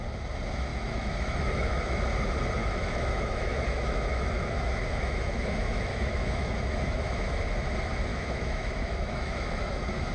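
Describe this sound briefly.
Motorcycle cruising on a mountain road: steady wind rush over the bike-mounted camera's microphone mixed with the engine and road noise.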